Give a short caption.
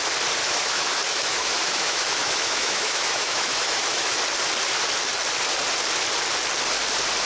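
Narrow-gauge wooden railway coaches rolling past close by, their wheels giving a steady clickety-clack over the rail joints.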